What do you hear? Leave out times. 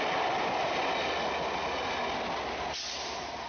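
A train of Pullman coaches passing close by at speed: a loud, steady rush of wheels rumbling and clattering over the rails.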